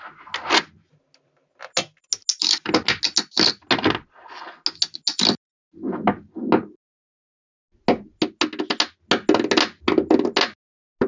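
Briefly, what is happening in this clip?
Small magnetic balls clicking and clacking as they snap together and are pressed into place, in quick clusters of sharp clicks separated by short pauses.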